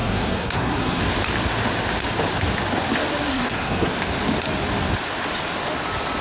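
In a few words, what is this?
hand tools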